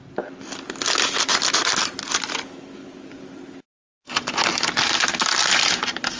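Plastic bag of a Japanese DIY candy kit crinkling and tearing as it is handled and opened, and the tray inside slid out. There are two stretches of loud crinkling, broken by a moment of dead silence just before the second.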